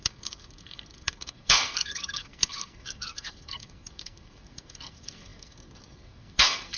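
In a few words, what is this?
gunshot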